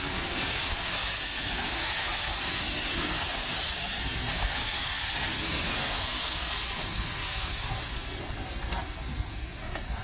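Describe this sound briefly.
Steam locomotive blowing steam out of its open cylinder drain cocks, a loud, steady hiss over a low rumble.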